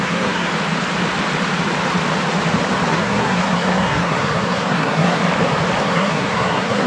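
Shallow stream flowing over stones, a steady rushing and babbling of water.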